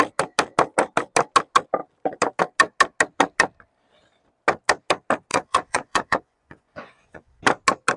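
Rapid, sharp blows of a lead-working tool on sheet lead laid over a timber batten, about six a second, in four runs broken by short pauses. This is the edge of the sheet being knocked over to form a 25mm welt.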